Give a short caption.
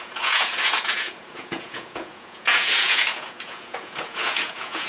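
Clothes iron sliding and pressing over parchment paper on a perler bead panel.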